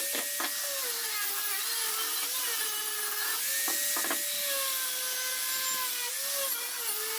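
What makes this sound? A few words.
angle grinder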